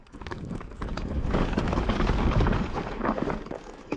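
Mountain bike rolling over loose rocks and gravel: the tyres crunch and the bike and handlebar-mounted camera rattle. The noise builds about half a second in and eases off near the end.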